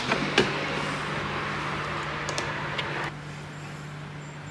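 A steady low mechanical hum with a few light clicks and knocks in the first three seconds. It gets quieter about three seconds in, but the hum carries on.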